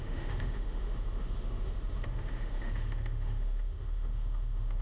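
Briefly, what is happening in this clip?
Sportfishing boat's engines running steadily, loud and low.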